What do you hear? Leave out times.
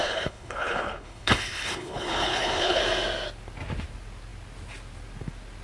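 Breaths blown into a soft silicone hippo balloon.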